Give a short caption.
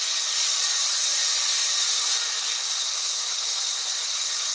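Sawmill band saw ripping lengthwise through a long mahogany plank, a loud, steady, high-pitched noise of blade in wood that runs without a break.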